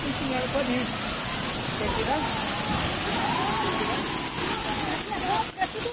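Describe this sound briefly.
Steady hiss and splash of water falling from the spouts of a water-park splash structure, with many indistinct voices of people in the background.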